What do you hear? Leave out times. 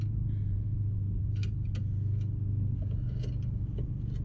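Steady low hum throughout, with scattered light metallic clicks and ticks as a C-clamp's screw is turned to press a rear brake caliper piston back into its bore.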